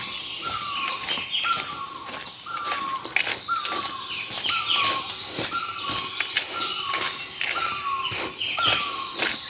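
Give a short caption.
Birds chirping.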